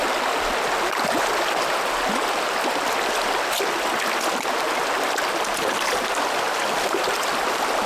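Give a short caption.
Steady rush of a shallow river running over stones, with scattered small splashes and clicks.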